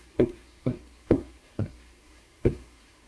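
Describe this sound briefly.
About nine dull taps at uneven intervals as a glue stick is stroked over a paper cutout lying on a book page on a cutting mat.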